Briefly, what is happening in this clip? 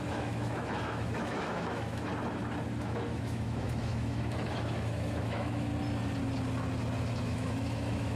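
John Deere 450D excavator's diesel engine running steadily under hydraulic load, its pitch wavering a little as the grapple boom swings and lifts, with scattered knocks and clatter of demolition debris.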